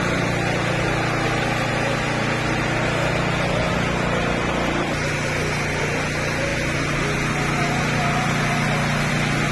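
Pressure washer running steadily, its motor humming under the hiss of the water jet blasting moss off clay roof tiles. The motor's pitch shifts slightly about halfway through.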